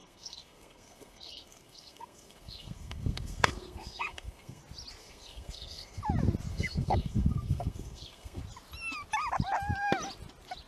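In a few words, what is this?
puppy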